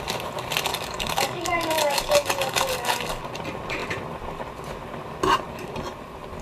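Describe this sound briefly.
A utensil clinking, scraping and knocking against a cooking pot as ramen noodles are stirred.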